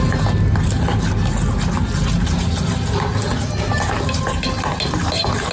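A steel spoon stirring and scraping a thick paste of roasted gram flour and oil in a stainless steel bowl, with many light clinks of spoon on bowl, over a steady low hum that stops near the end.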